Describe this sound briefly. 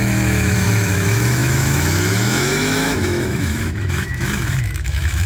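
Demolition derby cars' engines revving hard, their pitch climbing and falling again and again as the drivers rev and let off.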